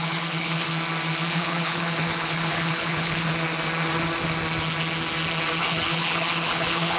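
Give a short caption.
Multirotor camera drone's motors and propellers running in flight: a steady buzz with a strong low hum and higher tones that waver slightly as the motor speeds shift.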